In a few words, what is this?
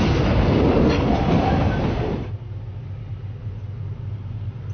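train horn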